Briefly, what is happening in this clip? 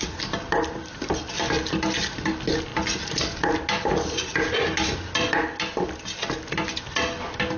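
Spatula scraping and tapping against a metal pan in quick, irregular strokes while stirring sautéing tomatoes, shallots and garlic, over a light sizzle of frying.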